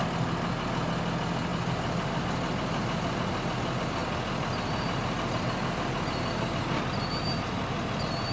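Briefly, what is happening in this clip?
International DT466 7.6-litre inline-six turbo diesel running steadily while the truck's hydraulic aerial boom is worked.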